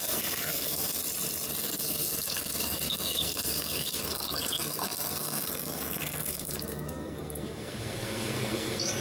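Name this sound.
water tap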